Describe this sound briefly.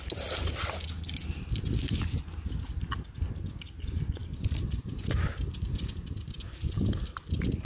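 Low, uneven rumble with irregular rustles and soft knocks: handling noise from a gloved hand turning a coin up close to the microphone.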